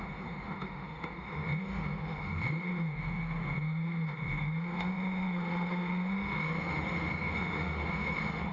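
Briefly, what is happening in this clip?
Engine of an off-road vehicle driving over sand dunes, heard from inside the cab.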